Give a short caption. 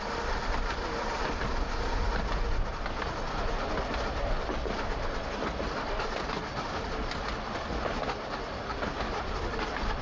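Narrow-gauge electric tram running along its track, heard from the top deck: a steady rolling rumble with scattered clicks of the wheels over the rails.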